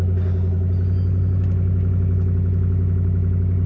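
2010 Ford Mustang's engine idling steadily, heard from inside the cabin as an even low hum.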